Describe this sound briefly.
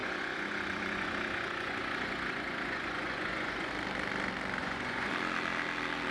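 Motorcycle engine running steadily at idle, starting abruptly and holding an even level.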